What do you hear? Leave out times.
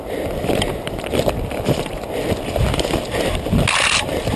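Footsteps of a runner moving through forest undergrowth, twigs and brush crackling underfoot in an irregular pattern.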